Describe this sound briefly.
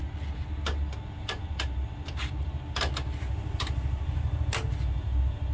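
About ten sharp clicks at irregular spacing from the front-panel switches of an Akai AM-U03 amplifier being pressed and flicked. The clicks sit over a steady low hum.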